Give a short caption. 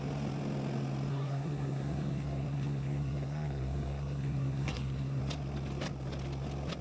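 Excavator's diesel engine running steadily under work.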